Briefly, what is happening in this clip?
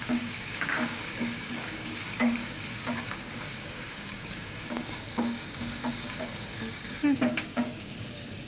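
Sliced onions and green chillies sizzling in hot oil in an aluminium karahi, nearly fried.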